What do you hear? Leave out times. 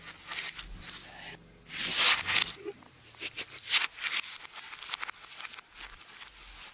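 Thin phone-book pages rustling and crinkling as they are leafed through by hand, in short irregular rustles.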